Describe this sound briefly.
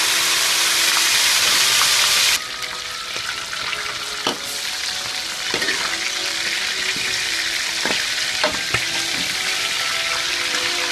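Chicken pieces going into hot oil in a wok.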